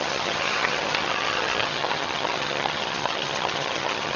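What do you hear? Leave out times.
Steady outdoor city din, a continuous wash of noise.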